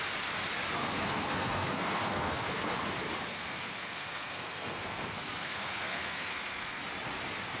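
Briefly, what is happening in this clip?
Torrential rain and wind gusts of a severe thunderstorm, heard from inside a wooden shed as one loud, steady roar of rain beating on the corrugated metal roof.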